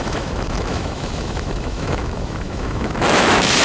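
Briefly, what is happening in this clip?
Wind rushing over the microphone of a skier's camera during a fast downhill run, mixed with the hiss of skis on hard-packed snow.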